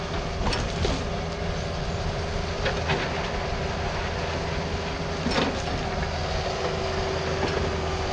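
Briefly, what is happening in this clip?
Takeuchi TB260 mini excavator's diesel engine running steadily under load with a steady whine, its bucket working gravel over the culvert. There are a few sharp clanks.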